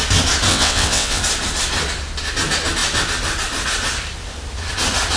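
Hand scuffing of the painted plastic front bumper cover with an abrasive: a steady scratchy rubbing with two brief lulls. The paint is being keyed in prep for respraying.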